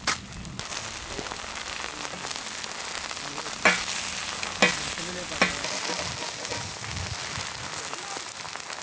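Eggs frying on a hot iron griddle: a steady, dense sizzle that sets in about half a second in, with a few sharp pops around the middle. A couple of sharp clicks come just before the sizzle starts.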